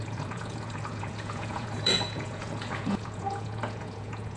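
A metal spoon stirring stew in a pot, with one sharp metallic clink against the pot about two seconds in and small scrapes and clicks around it. A low steady hum runs underneath.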